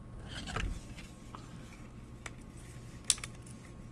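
Trading card in a clear plastic sleeve being handled: a soft rustle with a low bump a little under a second in, then a few light, sharp clicks, the loudest about three seconds in.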